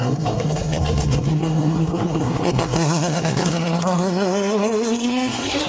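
Mazda 787B's four-rotor rotary engine running loud and steady at low revs as the car rolls past, then rising smoothly in pitch as it accelerates away over the last few seconds.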